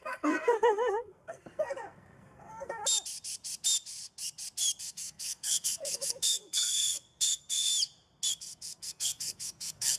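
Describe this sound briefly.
Acorn cup whistle blown between the thumbs of cupped hands: a shrill, high-pitched whistle sounded in rapid short blasts like a train's chugging.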